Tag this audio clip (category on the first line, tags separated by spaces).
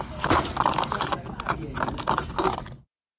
Sound effects > Vehicles
gas-cap Phone-recording twist